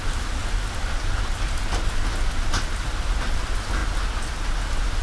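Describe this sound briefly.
Steady rain on a tin roof: a dense patter of drops with frequent sharper, louder drips scattered through it.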